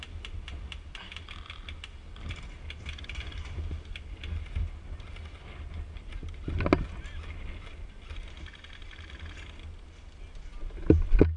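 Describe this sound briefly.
Scattered sharp clicks and pops of airsoft guns firing and BBs striking, over a low rumble of wind on the microphone.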